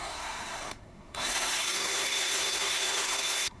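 An electric drill with an 11/64 in. bit drills a shallow dimple into an AR-15 barrel's steel through a guide jig. There is one short burst of under a second, then a louder run of about two and a half seconds whose whine spins up and holds steady before it stops abruptly.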